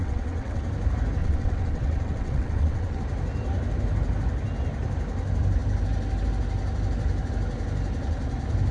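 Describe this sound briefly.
A boat's motor running steadily at low cruising speed, a constant low rumble.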